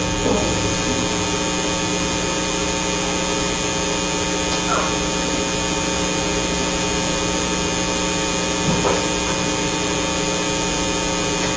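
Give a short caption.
Steady electrical mains hum, made of several constant tones.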